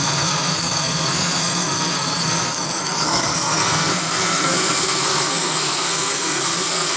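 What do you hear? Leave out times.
Model jet turbine running with a high whine over a steady rush of exhaust.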